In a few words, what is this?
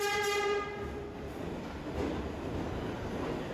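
subway train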